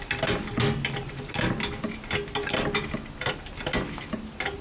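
Hydraulic floor jack being set under a tractor frame: irregular metal clicks and clanks, a few a second.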